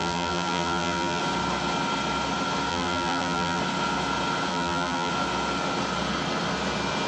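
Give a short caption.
Vertical lathe running steadily as its tool cuts a groove into a large metal ring under coolant: an even machine drone with several held tones over a faint low pulsing.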